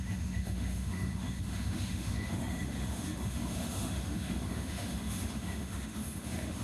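Wisconsin & Southern freight train's covered hopper cars rolling past: a steady, heavy low rumble of wheels on rail with light clicks and a faint high wheel squeal. The recording is muffled by heavy wind-noise filtering.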